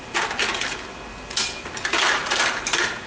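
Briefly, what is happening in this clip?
Small items clicking and rattling in an open metal tin as they are handled and sorted by a gloved hand, in a string of separate clicks and clacks.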